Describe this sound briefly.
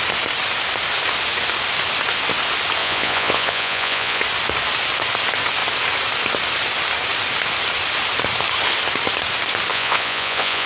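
Steady rain, with many sharp, irregular drop impacts striking a surface close by and standing out over the even hiss of the downpour.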